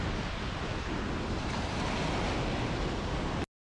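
Surf breaking and washing up the beach, mixed with wind buffeting the microphone; it cuts off suddenly near the end.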